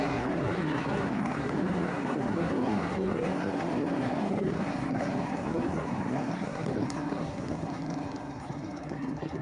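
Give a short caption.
Wind buffeting the microphone of a camera on a moving e-bike, a constant gusty rush with tyre rumble from the concrete sidewalk.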